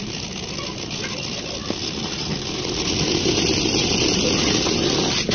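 LG inverter refrigerator compressor starting up in test mode: a steady running hum that grows louder about two and a half seconds in as it ramps up. Just before the end a fast, even pulsing begins, about four beats a second.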